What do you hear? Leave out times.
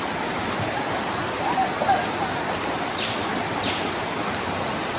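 Flood-swollen creek rushing over rocks.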